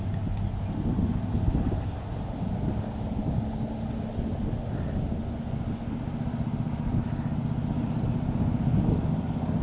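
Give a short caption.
Insects chirring steadily in two high, unbroken bands over a low hum and rumble that slowly grows louder.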